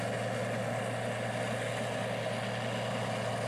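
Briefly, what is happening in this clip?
Gleaner R60 combine's diesel engine running steadily, a constant low hum with no change in speed.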